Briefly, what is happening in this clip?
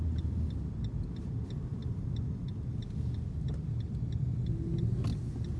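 Car heard from inside the cabin: the engine idles at a standstill.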